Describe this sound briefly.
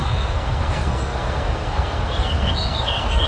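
Songbirds calling over a steady low rumble and outdoor hiss.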